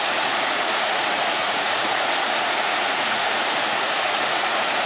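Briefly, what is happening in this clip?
A waterfall cascading over rocks: white water rushing in a steady, loud hiss.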